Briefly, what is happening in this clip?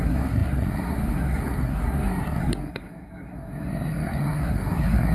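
Massey Ferguson 8450 tractor's six-cylinder diesel engine running steadily while pulling a plough.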